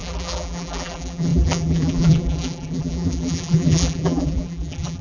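Thunder rumbling low and rolling, starting about one and a half seconds in and swelling and fading over about three seconds.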